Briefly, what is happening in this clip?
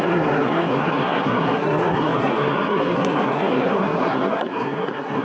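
Boeing 787 jet airliner's engines running at taxi power, heard from a distance.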